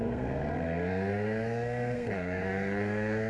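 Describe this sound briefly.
Motorcycle engine accelerating hard.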